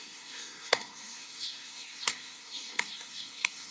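Five sharp knocks at uneven intervals, over birds chirping in short falling calls.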